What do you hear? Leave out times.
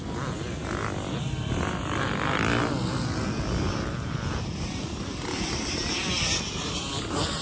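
Many off-road dirt bikes racing off a mass start and passing close by, a dense mix of engines revving at once.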